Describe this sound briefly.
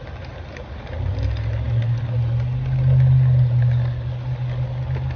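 HO-scale model freight train rolling past on sectional track: a low rumble of wheels and running gear with a few light clicks.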